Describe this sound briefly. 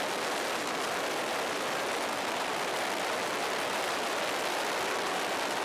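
1940 Waco biplane's radial engine running at high power with heavy wind rush on the microphone as the plane rolls fast down the runway.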